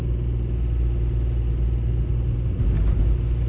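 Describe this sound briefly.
Car cabin noise while driving on a wet, slushy road: a steady low drone of engine and tyres.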